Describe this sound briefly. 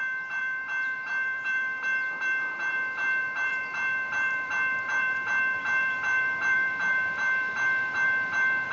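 Norfolk Southern SD60E diesel freight locomotive approaching.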